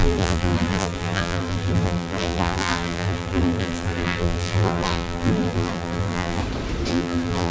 Place de la République, Strasbourg, Frankreich - bnu library
library, reading room, near central staircase, steps, announcement: "bibliotek is overcrowded".